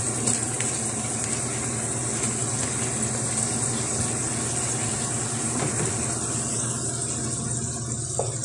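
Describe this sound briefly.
A wooden spoon knocking and scraping against a nonstick frying pan in a quick, irregular run of sharp knocks as chicken pieces in tomato sauce are stirred.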